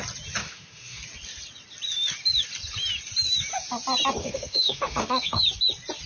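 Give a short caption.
Chickens clucking in short bursts, with many short high chirps throughout.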